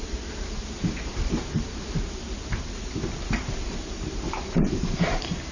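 Irregular soft thumps and scuffles of a pit bull and a Chihuahua playing on carpet, with a louder thump about four and a half seconds in, over a steady low hum.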